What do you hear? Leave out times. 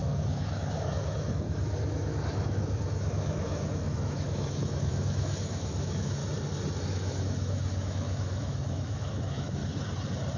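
Union Pacific diesel locomotive at the rear of a freight train rolling past, its engine making a steady low drone over wheel and rail noise.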